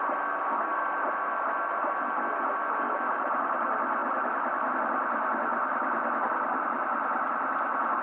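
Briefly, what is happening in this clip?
Desktop FDM 3D printer printing: its stepper motors whir busily as the print head moves over the bed, over the steady hum of the hotend cooling fan.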